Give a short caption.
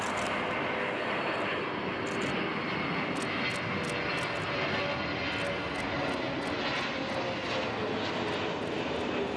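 Jet noise of a Boeing KC-135 Stratotanker's four turbofan engines at takeoff power as it climbs out and passes by. The engine whine slides down in pitch as it goes past, leaving a deeper, steady sound as it flies away.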